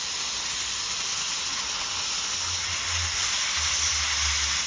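Steady hiss of a plastic welding gun blowing hot air onto the fan shroud's plastic as it melts.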